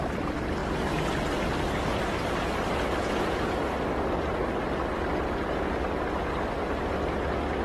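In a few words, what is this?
stream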